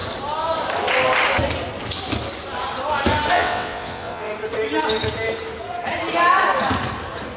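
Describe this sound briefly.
A basketball bouncing on a sports-hall court during live play, with repeated sharp strikes, mixed with shouting voices in the large hall.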